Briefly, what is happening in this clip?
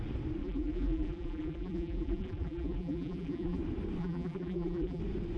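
Steady, loud wind rush and rumble on the microphone of a camera carried on a moving bicycle.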